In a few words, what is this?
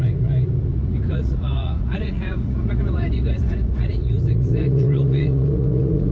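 car engine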